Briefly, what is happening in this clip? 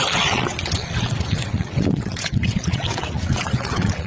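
Water sloshing against a small boat's hull.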